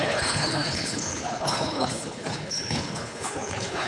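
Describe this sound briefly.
Basketball dribbled on a hardwood gym floor, with sneakers squeaking in short high squeals as players run the court. Voices shout and call out in the hall's echo.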